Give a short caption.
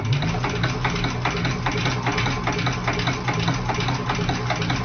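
Industrial sewing machine stitching a straight seam through two layers of vinyl.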